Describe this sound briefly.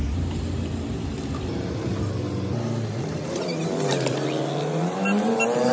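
Road vehicle engine: a low steady drone.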